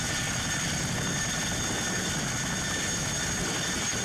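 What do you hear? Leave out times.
Boeing CH-47 Chinook tandem-rotor helicopter running loud and close, with its twin turbine engines whining.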